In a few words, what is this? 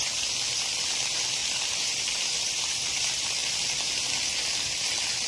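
waterfall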